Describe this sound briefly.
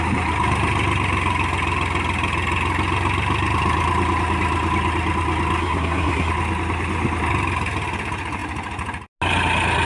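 Massey Ferguson tractor's diesel engine running steadily.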